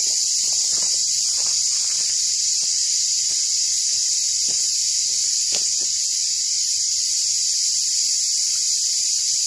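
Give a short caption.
Steady, high-pitched chorus of insects droning without a break.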